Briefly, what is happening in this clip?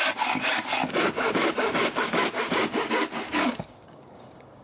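Bow saw cutting through a dead log for firewood.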